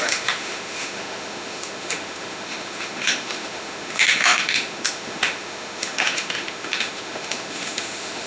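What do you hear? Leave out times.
Scattered sharp clicks and small knocks of hands working a Praktica Super TL 35mm film SLR: its back being opened and a film cassette seated and its leader pulled across for loading.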